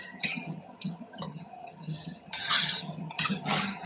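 Steel spoon scraping and clinking against a steel plate and bowl as chopped onion and tomato are pushed off into beaten eggs: a few irregular clinks and scrapes.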